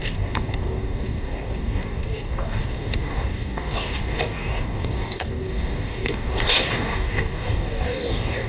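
Low steady rumble of wind and water at a small boat. Fishing tackle clicks sharply about five seconds in, then gives a short, louder swish about a second later as the lure is cast.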